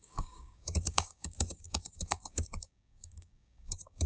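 Typing on a computer keyboard: a quick run of keystrokes begins about a second in and lasts about two seconds, then a short pause and a few more keys near the end.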